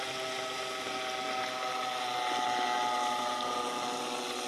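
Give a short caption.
Radio-controlled model speedboat running at speed, its motor giving a steady pitched note.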